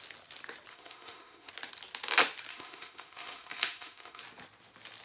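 Plastic wrapping crinkling and crackling as it is handled and pulled open by hand, with two louder crackles, about two and a half and four seconds in.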